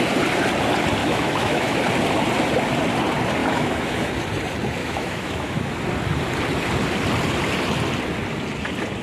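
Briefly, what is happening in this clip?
Shallow seawater rushing and washing over rocks and pebbles at the shore.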